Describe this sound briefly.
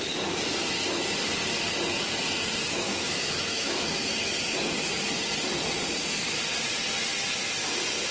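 Steady industrial workshop noise: machinery running with a constant hum and hiss.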